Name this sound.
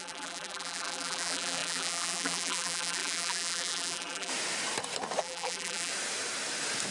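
wind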